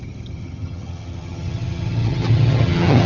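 A road vehicle's engine approaching, growing steadily louder to pass close by near the end.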